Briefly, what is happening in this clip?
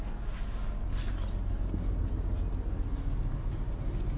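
Steady low rumble of a ship underway.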